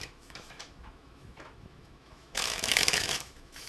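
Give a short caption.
A tarot deck being shuffled by hand: a few short card rustles.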